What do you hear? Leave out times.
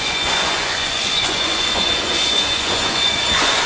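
A mixed train of wooden carriages and wagons rolling past behind NZR Ab-class steam locomotive 608, with a steady high-pitched squeal and the hiss of steam as the locomotive works.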